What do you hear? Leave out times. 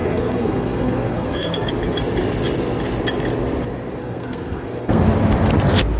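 Stick (arc) welding on a steel-tube frame.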